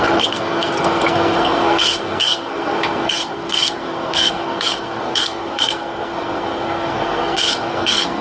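Hand hammer striking glowing-hot axe steel on an anvil while forging the welded bit: about a dozen blows, mostly in pairs about half a second apart, each with a short metallic ring, over a steady hum.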